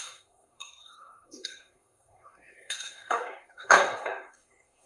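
A metal spoon clinks and scrapes against a small glass bowl as ghee is scooped out into a pan, a few short ringing taps. About three and a half seconds in, the bowl and spoon are set down on a stone counter with a louder knock.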